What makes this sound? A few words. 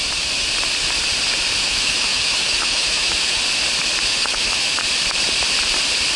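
river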